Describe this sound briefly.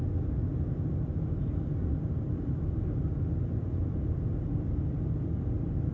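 Steady cabin rumble of a Boeing 767-300ER in flight: engine and airflow noise heard inside the passenger cabin, deep and unbroken.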